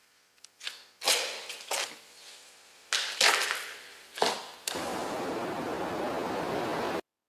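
Film sound-design hits: about eight sharp cracks, each trailing off in an echo, then a steady rushing noise that cuts off suddenly near the end.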